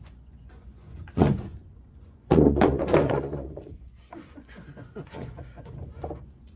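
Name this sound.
drill and wood knocks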